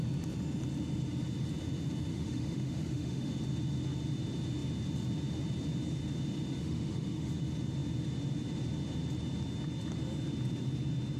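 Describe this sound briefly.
Jet airliner cabin noise heard by a window seat: the steady low rumble of the jet engines and airflow, with a faint high whine held over it, on the descent into Newark.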